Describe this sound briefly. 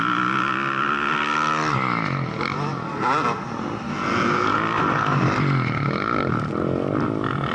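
Several motocross bikes revving hard and passing one after another, engine pitch climbing and dropping with throttle, over a steady high engine note from bikes farther around the track.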